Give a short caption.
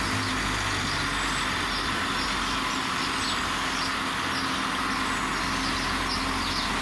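Diesel multiple-unit passenger train approaching slowly.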